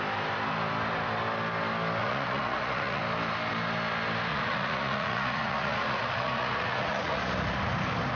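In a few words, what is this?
car engine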